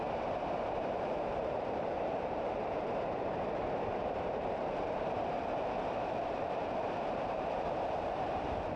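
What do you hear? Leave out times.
Steady, loud rush of wind over a wing-mounted GoPro on a hang glider in flight, the airflow unbroken and unchanging.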